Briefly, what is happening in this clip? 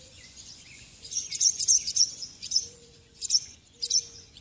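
Several birds singing and chirping over a faint low background hiss, with a lower series of short repeated notes. A few sharp clicks cut in at irregular moments.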